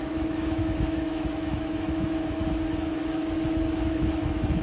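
A steady mechanical hum with wind rumbling unevenly on the microphone.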